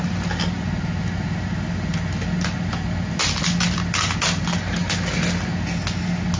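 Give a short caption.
Clear packing tape being handled and pulled from its roll: scattered sharp clicks and crackles.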